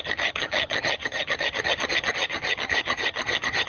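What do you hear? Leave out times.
Coghlan's 180 Sierra folding pruning saw cutting through a log about 2 inches thick with rapid, even back-and-forth strokes. Its teeth are made to cut on the pull stroke.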